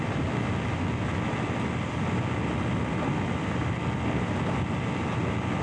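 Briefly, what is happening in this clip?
Honda CG 125's single-cylinder four-stroke engine running steadily at cruising speed, under heavy wind rush on the helmet-mounted microphone.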